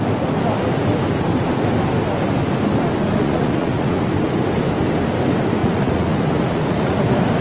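Steady rush of a stream's flowing water.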